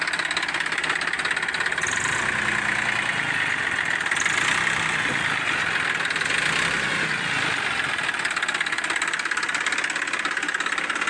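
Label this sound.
tractor engine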